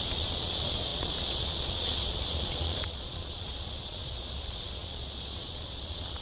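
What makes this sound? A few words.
insects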